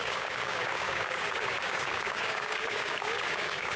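A large crowd applauding steadily, a dense patter of many hands clapping, with some voices calling out among it.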